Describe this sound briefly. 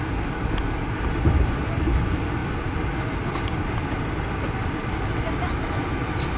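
Amtrak passenger train running, heard from inside the coach: a steady low rumble of wheels on rails.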